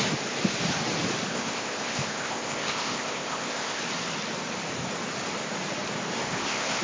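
Easterly gale blowing steadily, with wind buffeting the phone's microphone in a few low thumps near the start, over the rush of high-tide sea water washing across the flooded waterfront.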